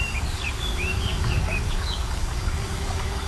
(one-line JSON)
{"title": "Crnomelj, Slovenija - At the spring of Lahinja river", "date": "2012-06-28 08:00:00", "description": "river spring, birds and wood sawing", "latitude": "45.51", "longitude": "15.20", "altitude": "146", "timezone": "Europe/Ljubljana"}